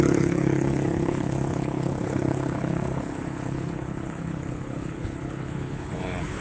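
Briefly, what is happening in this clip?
Road traffic.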